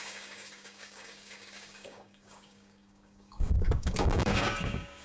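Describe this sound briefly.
A camera on a Gorillapod flexible tripod topples as the tripod collapses. A faint steady hum and hiss come first.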